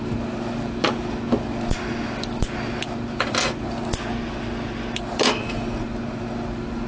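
Hard plastic toy parts clicking and knocking together as 3D-printed connector pieces are fitted onto a Multi-Bot figure: a string of sharp, irregular clicks, the loudest a little past halfway through, over a faint steady hum.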